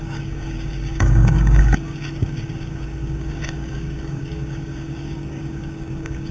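Steady hum inside an airliner cabin on the ground. About a second in, a sharp thump sets off a loud low rumble that cuts off after under a second.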